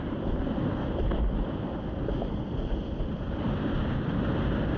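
Wind buffeting the microphone over a steady rush of water.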